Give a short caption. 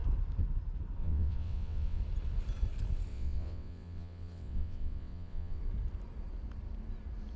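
Wind buffeting the microphone while riding a bicycle, a heavy low rumble that rises and falls.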